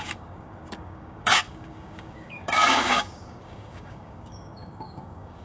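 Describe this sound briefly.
Bricklaying trowel scraping over mortar and brick in three short rasps.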